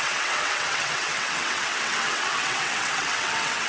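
Heavy rain pouring down onto a flooded road: a steady, even rush of water.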